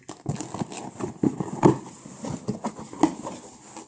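Hands opening a taped cardboard shipping box: cardboard rustling and scraping as the flaps are worked open, with two sharp knocks about a second and a half apart, the first the louder.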